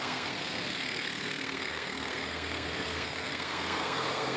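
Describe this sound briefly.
A pack of racing karts' four-stroke engines running hard through a corner, several engines overlapping and rising and falling in pitch as the karts pass.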